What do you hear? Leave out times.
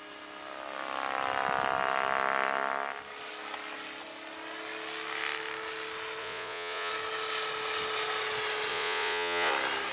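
Align T-Rex 600 radio-controlled helicopter flying overhead.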